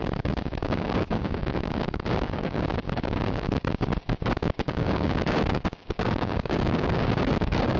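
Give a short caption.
Massey Ferguson tractor running as it tows a wooden-sided wagon over a rough dirt track, with frequent knocks and rattles from the wagon and wind buffeting the microphone.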